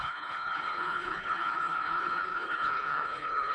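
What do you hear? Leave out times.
Dirt bike engine heard from the bike's own onboard camera, its revs rising and falling continuously as the rider works the throttle.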